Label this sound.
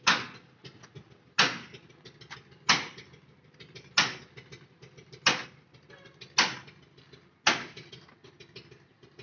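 knocking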